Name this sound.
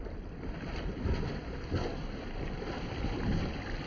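swimming splashes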